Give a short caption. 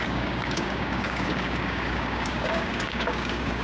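A vehicle running steadily: a constant rushing noise with a faint low hum, broken by scattered sharp clicks and knocks.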